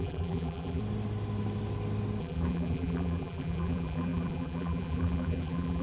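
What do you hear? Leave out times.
CAT D6R XL crawler bulldozer's diesel engine running steadily under load while it pushes earth.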